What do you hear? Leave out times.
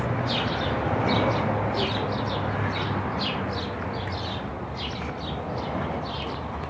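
Birds chirping outdoors in quick repeated calls over a faint steady background noise.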